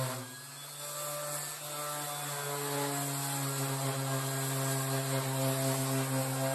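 Ridgid random orbital sander running against the painted steel of a VW Beetle decklid: a steady motor hum that drops in level about half a second in, then builds back up and holds.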